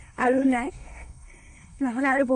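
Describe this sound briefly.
A woman's voice speaking in short phrases with pauses between them, over a faint steady high hiss.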